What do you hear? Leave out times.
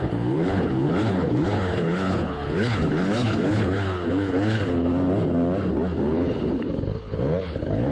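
Enduro dirt bike engine revving up and down again and again as the bike is worked up a steep rutted climb. A steady lower engine drone sits beneath it.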